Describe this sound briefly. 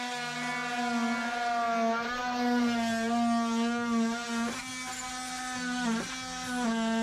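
Milwaukee cordless oscillating multi-tool running with a steady buzz as its blade trims cured expanding foam along a timber door lining.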